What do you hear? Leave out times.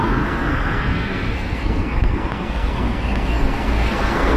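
Road traffic on a wet street.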